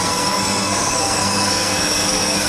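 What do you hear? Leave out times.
Metal lathe running and turning a small brass pump valve.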